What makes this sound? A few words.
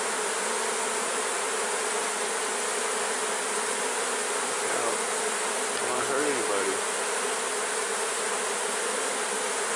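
honey bees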